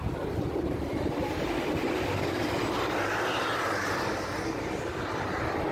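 City street noise: a steady low rumble with a wash of noise that swells and fades again about halfway through.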